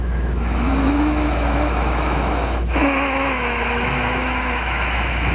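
A motor vehicle engine running with a steady note. The note breaks off briefly about two and a half seconds in, over a constant low hum.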